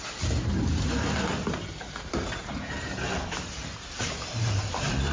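Cow lowing: two deep moos, one about half a second in and a louder one near the end.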